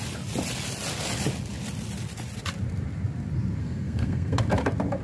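A plastic car armrest console box being handled, its lid giving a click and then a quick run of clicks and rattles about four and a half seconds in, over a steady low rumble.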